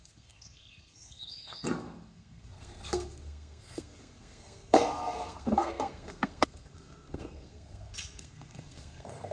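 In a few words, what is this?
metal bowl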